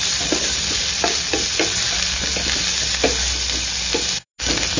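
Diced carrots, green peas and potatoes sizzling in oil in a non-stick frying pan as they are stirred, with a utensil clicking against the pan every half second to a second. The sound cuts out for a moment near the end.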